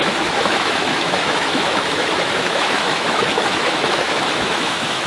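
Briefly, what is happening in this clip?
Flowing river water rushing steadily, an even sound with no breaks.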